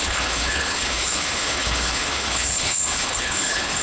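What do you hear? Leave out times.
Heavy diesel dump trucks running and driving on a dirt haul road, a steady low rumble with hiss.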